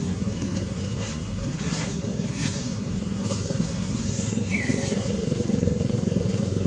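A low, steady engine hum, with a few faint clicks. About four and a half seconds in, a short high squeak glides down in pitch.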